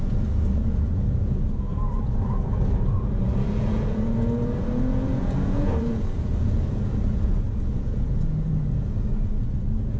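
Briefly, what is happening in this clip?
Audi B9 RS4's 2.9-litre twin-turbo V6 pulling hard, heard from inside the cabin, over a heavy low rumble.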